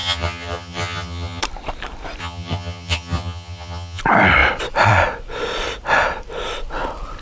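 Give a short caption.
Close-miked chewing and smacking of pork leg and rice, with many small wet mouth clicks.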